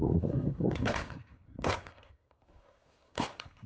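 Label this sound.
pistol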